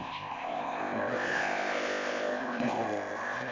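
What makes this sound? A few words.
rally car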